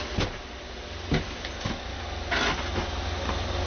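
A steady low hum with a few scattered knocks and clicks, the loudest about one and a half seconds in, and a short rustle near the middle.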